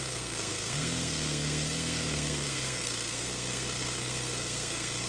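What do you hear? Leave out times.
Dyson Ball DC41 Animal vacuum cleaner running with a steady whine while its suction drives a small Lego vacuum engine, which runs with a fast buzz.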